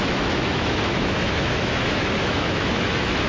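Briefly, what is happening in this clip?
Aprilia RS660's parallel-twin engine on track, mostly buried under heavy wind noise on the microphone at speed.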